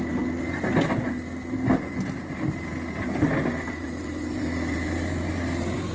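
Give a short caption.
Hyundai wheeled excavator working in rock: its diesel engine runs steadily while the bucket scrapes and breaks stone, with irregular knocks and clatters of rock.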